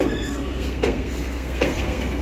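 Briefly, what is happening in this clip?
Freight train of covered box wagons rolling past at close range: a steady rumble of steel wheels on rail.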